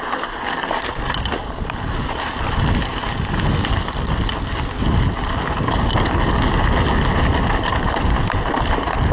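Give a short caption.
Mountain bike riding down a dirt singletrack: tyres rolling over dirt and rocks, with the bike clattering in frequent short clicks and knocks.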